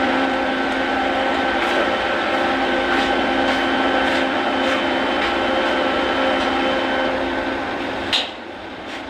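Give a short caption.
A motor-driven machine runs with a steady hum made of several even tones over a noisy whir.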